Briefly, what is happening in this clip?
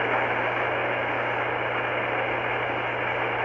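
Steady hiss of open-channel static from an Icom R30 receiver's speaker, tuned to 27.385 MHz lower sideband with no station transmitting, over a low steady hum.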